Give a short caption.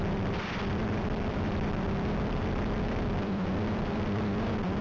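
Black Mamba H-quad FPV quadcopter's motors and propellers humming steadily under a loud hiss.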